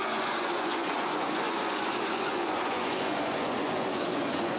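A pack of NASCAR Cup stock cars' V8 engines running at speed, many engine notes overlapping and drifting in pitch.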